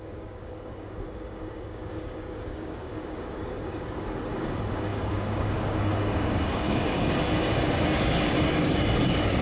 Dobšinského, Bratislava, Slovakia - Trains at Bratislava Main Station
Night express train entering Bratislava Main Station.